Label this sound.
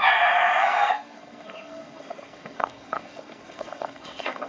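rooster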